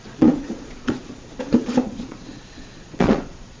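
Cardboard boxes being handled and set down on a countertop: a handful of knocks and taps, one about half a second in and the loudest a little after three seconds.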